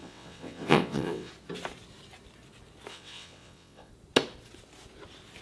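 Items knocking and clattering against a plastic toolbox as it is rummaged through, a few scattered knocks with one sharp click about four seconds in.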